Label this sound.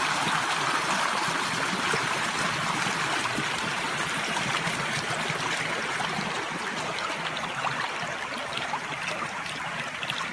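stream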